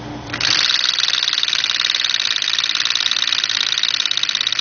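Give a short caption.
Lego model single-cylinder engine turned by an electric fan, its plastic crank and piston parts clattering in a fast, even rhythm over the fan's low hum.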